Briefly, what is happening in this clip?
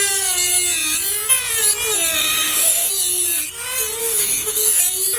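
Corded Dremel rotary tool running and grinding away the edge of a car dashboard panel to enlarge a cut-out.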